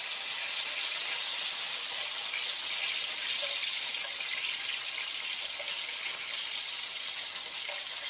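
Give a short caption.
Anchovy fillets and a garlic clove sizzling in hot olive oil in a frying pan, a steady hiss as the anchovies melt down in the oil.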